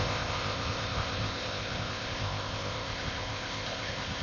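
Steady, even roar of a Boeing 737-800 airliner's CFM56 jet engines high overhead.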